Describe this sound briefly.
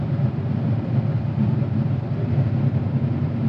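Caterpillar 950GC wheel loader's diesel engine running steadily as the machine drives along pushing snow, heard from inside the cab as a low, even drone.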